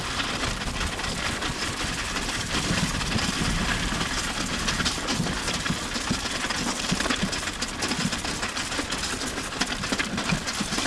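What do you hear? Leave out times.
A drum kit and an electric guitar dragged along wet asphalt, picked up through the guitar's line output and an overhead mic on the drums: a loud, continuous grinding scrape with irregular knocks and rattles as the drum shells and guitar body bounce on the road.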